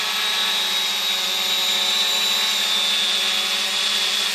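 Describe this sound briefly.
Quadcopter's electric motors and propellers running as it hovers close by: a steady buzz with a high, slightly wavering whine.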